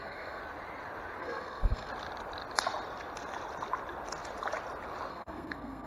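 River water flowing and lapping, a steady rushing hiss with a few small splashy ticks. A low thump sounds about one and a half seconds in.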